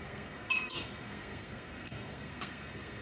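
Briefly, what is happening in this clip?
Metal bar tools and glassware clinking as they are handled: a bar spoon, jigger and shaker tin touched, picked up and set down.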